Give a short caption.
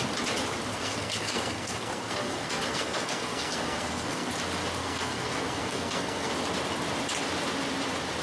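Steady rain falling, with frequent sharp single drops ticking close by at irregular moments.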